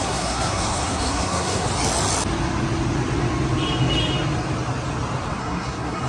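Electric arc welding, a dense steady crackling hiss, cutting off suddenly about two seconds in. After that a duller steady background noise with a low hum.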